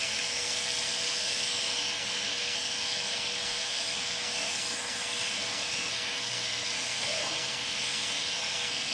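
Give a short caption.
Pet power dryer (high-velocity blower) running steadily: a continuous rushing hiss with a constant motor hum underneath.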